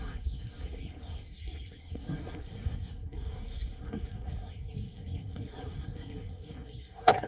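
Ladle stirring in a metal pot over a wood fire, with chickens clucking in the background. Near the end, a single sharp metallic clank rings out.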